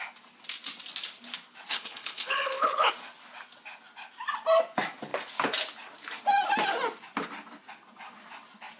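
Dog whining and yelping in three short bouts, among scattered sharp clicks and rattles.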